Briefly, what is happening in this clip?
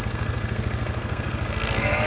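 Cattle mooing close by.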